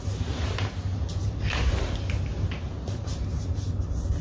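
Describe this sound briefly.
Rustling plastic packaging and scattered light clicks as a clear plastic shoe is unwrapped and handled, over a low steady hum.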